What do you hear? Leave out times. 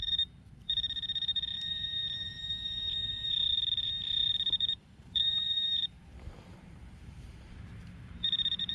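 Garrett Pro-Pointer pinpointer sounding its alert: a high steady tone that switches on and off in stretches of varying length, sometimes pulsing quickly, as the probe is worked around the hole over a buried target, a square pull tab.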